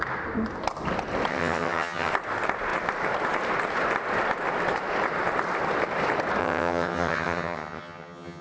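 Audience applauding: many hands clapping together, starting right away, holding steady, and dying down near the end.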